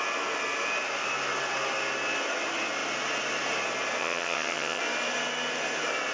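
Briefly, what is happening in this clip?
Electrolux Silverado (model 1505) canister vacuum cleaner running steadily, a continuous rushing hiss with a wavering high whine, as its nozzle is pushed back and forth over carpet.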